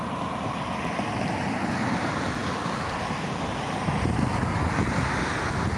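Wind buffeting the microphone over a steady rushing vehicle noise, a little louder after about four seconds.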